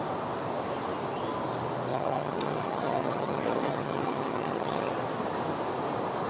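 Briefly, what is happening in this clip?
Honey bees buzzing as they fly around the hive, the wingbeat drone swelling and fading as single bees pass close, over a steady background hiss.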